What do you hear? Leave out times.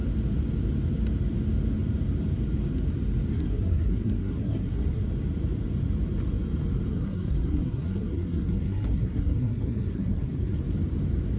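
Jet airliner landing, heard from inside the passenger cabin.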